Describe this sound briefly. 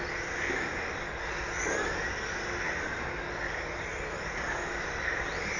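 Several electric RC racing cars of the 17.5-turn brushless class running laps: a continuous high motor whine with repeated rising whines as cars accelerate out of corners, and a few short clicks.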